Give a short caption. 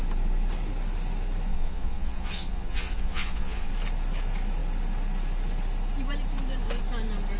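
Steady low rumble of a vehicle heard from inside its cabin.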